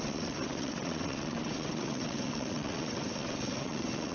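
Eurocopter Tiger attack helicopter running on the ground with its rotor turning: a steady drone of the twin turboshaft engines and rotor, with a thin, high turbine whine over it.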